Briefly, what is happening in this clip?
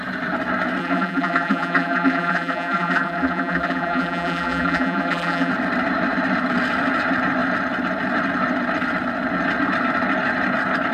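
Onboard running noise of a kart travelling fast down an asphalt road: a steady, even roar.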